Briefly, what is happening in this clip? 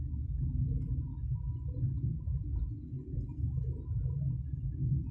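Steady low rumble of a car's engine and tyres on the road, heard from inside the moving car, with a faint wavering hum above it.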